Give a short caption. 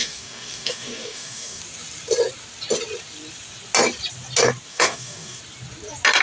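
A metal spatula scraping and clanking irregularly against a steel wok as meat and vegetables are stir-fried, over a faint steady sizzle of the food in hot oil.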